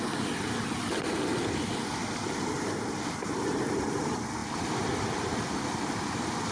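Creek water flowing after a rainstorm, a steady rushing hiss, with one sharp click about a second in.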